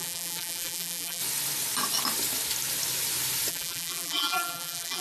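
Sliced onions frying in hot oil in a steel pot, a steady sizzle. A metal slotted spoon clinks against the pot a couple of times about two seconds in, and gives a louder metallic scrape with a short ring near the end.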